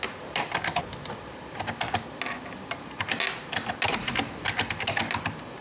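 Typing on a computer keyboard: irregular runs of key clicks, with a short pause a little before halfway through.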